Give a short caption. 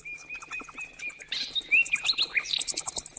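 A changing run of animal calls.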